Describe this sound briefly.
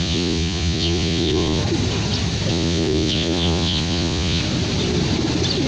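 A flock of feral pigeons cooing continuously in overlapping low, wavering calls, with short high bird chirps scattered through it.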